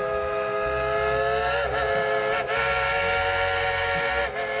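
Dollywood Express steam locomotive's whistle blowing one long blast of several tones sounding together. Its pitch rises and wavers slightly about two seconds in.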